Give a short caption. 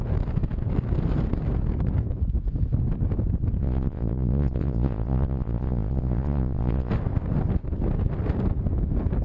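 Wind buffeting the microphone: a loud, steady low rumble with no letup.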